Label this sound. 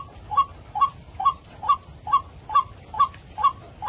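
waterhen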